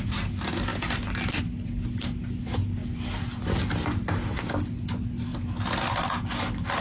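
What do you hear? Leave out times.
Scissors cutting through a stack of several sheets of construction paper in short, irregular snips, with the stiff sheets rustling as they are turned and shuffled between cuts; a few sharp clicks.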